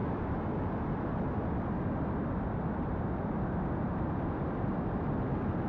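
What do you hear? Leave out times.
Steady background noise: a low, even rumbling hiss with no distinct events.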